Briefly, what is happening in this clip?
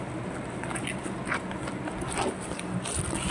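Bubble wrap and a cardboard box crinkling and crackling as a cat shifts and grooms inside the box.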